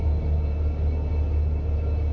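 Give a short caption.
Indian Railways diesel locomotive running close by as it moves slowly along the platform: a loud, steady low engine drone with a faint high whine.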